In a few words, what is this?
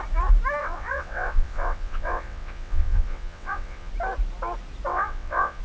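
dog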